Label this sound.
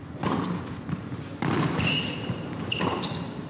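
tennis ball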